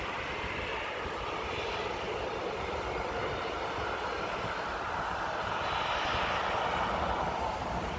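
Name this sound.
jet engine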